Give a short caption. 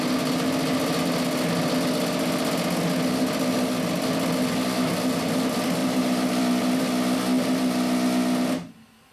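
Raise3D N2 Plus 3D printer making a huge knocking noise.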